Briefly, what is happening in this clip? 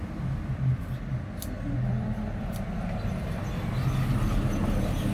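Scissors snipping leaves and stems, about a dozen sharp clicks scattered through, over a steady low rumble and indistinct voices in the background.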